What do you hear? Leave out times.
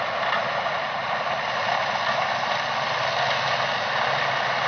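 John Deere tractor running steadily as it pulls a loaded Shelbourne Reynolds spreader through a wet field, with the rattle and clatter of the spreader's working parts and occasional sharp knocks.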